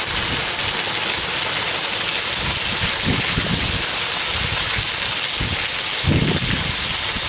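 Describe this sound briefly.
Heavy rain falling in a steady, dense hiss.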